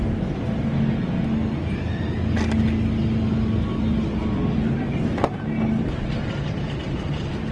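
Grocery store background: a steady low hum with faint voices, brief rustling and handling noises, and one sharp click about five and a half seconds in.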